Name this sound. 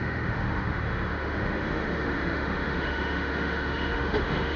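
vehicle engine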